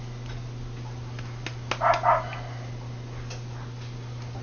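A small dog barking in two quick runs of about three short yips each, one right at the start and one about two seconds in, over a steady low hum.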